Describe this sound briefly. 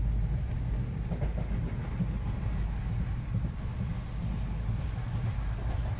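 Indian Railways passenger coach running at speed, heard from inside: a steady low rumble of wheels on track with a few faint clicks.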